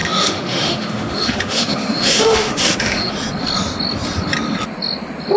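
Crickets chirping over a steady background hiss, with a couple of short noisy bursts about two and a half seconds in and a brief animal call near the end.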